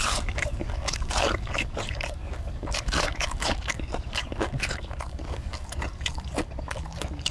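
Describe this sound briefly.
Close crunching and chewing of raw salad vegetables, radish and cucumber, bitten off and chewed in the mouth.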